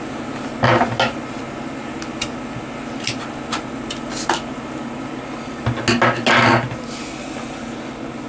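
Metal scissors handled on a wooden desk: a pair of sharp clicks about half a second in, a few faint ticks, then a short cluster of clatter with a brief scrape about two-thirds of the way through, the loudest sounds.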